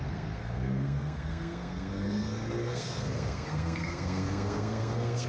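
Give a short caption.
Car engine accelerating as traffic pulls away through an intersection.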